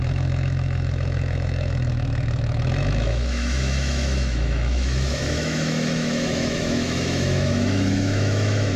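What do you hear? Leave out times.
BMW F30 330d's 3.0-litre straight-six turbodiesel running through a straight-piped exhaust while the car is driven, its revs climbing and dropping back in steps.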